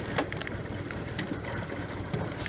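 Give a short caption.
Small fishing boat's engine idling with a steady low hum.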